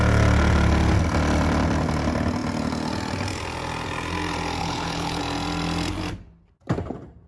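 Handheld power saw cutting a rectangular vent hole through wooden siding, running steadily and then stopping abruptly near the end as the cut is finished. A short knock follows.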